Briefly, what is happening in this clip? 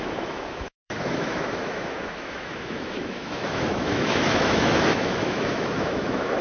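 Ocean surf washing in.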